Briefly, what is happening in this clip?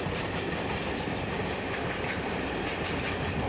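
Slam-door electric multiple unit running past on the tracks, its wheels clattering over rail joints and points.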